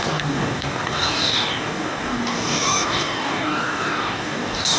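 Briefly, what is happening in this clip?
Young kitten mewing repeatedly: short, high mews that rise and fall in pitch.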